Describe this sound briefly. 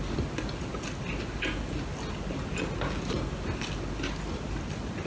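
Close-miked chewing and biting of someone eating, starting on a slice of mango, with many small crisp clicks, smacks and crunches scattered throughout.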